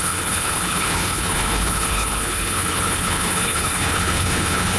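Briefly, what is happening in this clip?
Sawmill band saw running steadily while sawing a soft, light pulai log lengthwise, a steady hum with a high whine.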